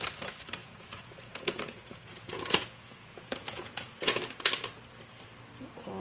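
Plastic bag rustling and crinkling as a hand shifts a pile of fresh cutlass fish inside it, in irregular sharp crackles, the loudest a little under halfway and again past the middle.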